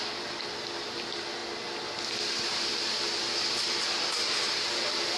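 Steady hum and rushing noise of a tilting rotary melting furnace and the foundry machinery around it, with a few scattered sharp clicks.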